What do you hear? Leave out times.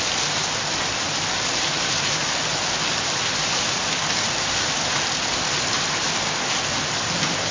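Steady rain falling: an even, dense hiss of rain with faint scattered drop ticks, holding level with no let-up.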